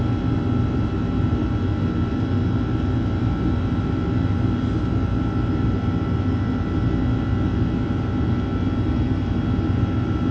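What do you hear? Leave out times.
Steady mechanical hum of bakery equipment with a thin, constant high whine.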